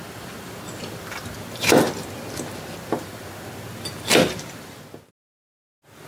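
Kitchen knife slicing through a bamboo shoot and striking a wooden cutting board: two sharp knocks about two and a half seconds apart, with a couple of lighter taps between. The sound then cuts out for about a second.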